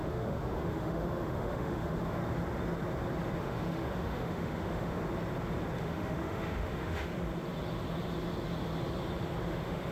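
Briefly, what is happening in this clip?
Steady drone inside the main cargo deck of a Boeing 747-400 freighter in flight: engine and airflow noise with a constant low hum.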